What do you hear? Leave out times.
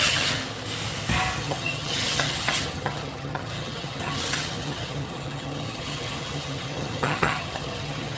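Wooden spatula stirring and scraping lobia beans and potatoes around a metal kadhai while the food sizzles over high heat, the masala being fried (bhuna). A few sharp knocks of the spatula on the pan.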